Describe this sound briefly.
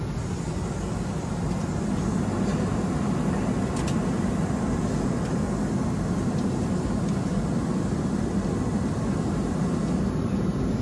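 Airbus A330 cabin noise in flight: the steady rush of airflow and Rolls-Royce Trent 700 engines.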